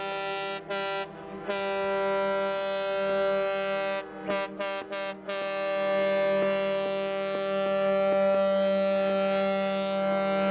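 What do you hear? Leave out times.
Ships' horns sounding one long, continuous blast: several deep horns of different pitch overlap, and the sound cuts out for an instant a few times.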